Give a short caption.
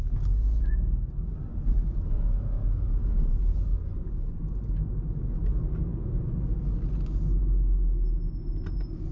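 Cabin sound of a BMW 218i F45 Active Tourer on the move: its 1.5-litre petrol engine and tyre noise make a low, steady rumble, with a few light clicks and knocks.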